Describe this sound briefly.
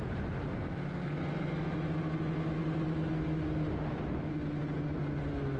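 Polaris Indy XC 850 snowmobile's 850 two-stroke twin engine running under way, its pitch falling and rising again several times as the throttle is eased off and opened back up.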